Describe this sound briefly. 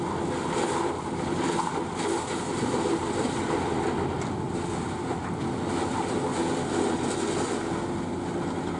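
Zetor tractor diesel engines running steadily under load while an SKPU 220 trailed forage harvester chops maize and blows it through its spout into a silage wagon. The sound is a constant drone with a noisy, rattling layer over it.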